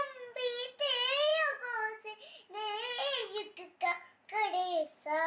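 A little girl singing solo, unaccompanied, in short phrases with gliding pitch and brief breaks between them.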